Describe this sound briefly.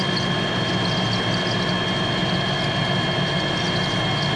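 Metal lathe running steadily while turning a steel shaft, a hum with several held whining tones.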